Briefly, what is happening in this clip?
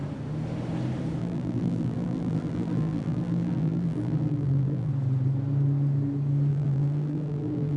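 Quad outboard engines on a center-console boat running at speed, their low steady hum growing louder as the boat comes closer, over the rush of waves, hull spray and wind.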